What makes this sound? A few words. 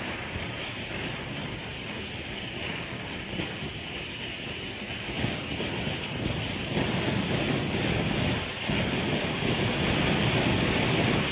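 blowtorch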